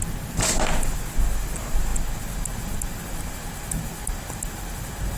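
Scattered light ticks of a stylus tapping and sliding on a writing tablet during handwriting, with a slightly stronger tap under a second in.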